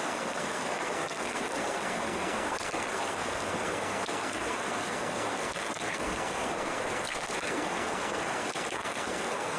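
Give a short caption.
Steady running stream water.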